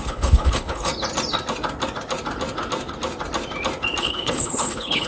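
Hand-operated fuel lift pump on a Lister B engine being worked steadily, a faint run of repeated light clicks as it fills the carburettor with fuel.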